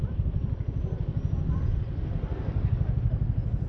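Motorcycle being ridden slowly: a steady low rumble with wind buffeting the microphone.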